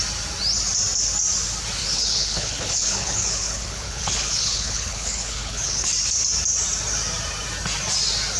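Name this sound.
bird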